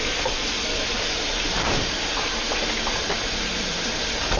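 Coffee maker brewing: a steady hiss of steam, with a light knock about two seconds in.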